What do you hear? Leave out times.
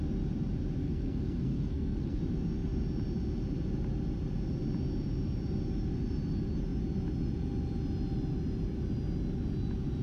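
Steady cabin roar of a Boeing 757-200 on final approach, heard from a window seat beside the engine. Faint high whining tones drift slowly up and down in pitch over it.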